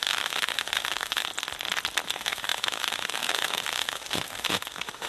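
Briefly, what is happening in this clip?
Bubble wrap bursting in the cutters of an electric twin-shaft shredder.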